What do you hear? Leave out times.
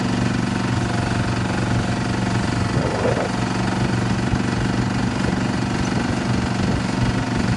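Fishing boat's engine running steadily at a constant low pitch while the net is hauled, with occasional faint knocks from the net gear.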